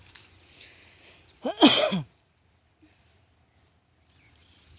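A person's single short, loud vocal burst about two seconds in, falling in pitch, in the manner of a sneeze; faint field sound otherwise.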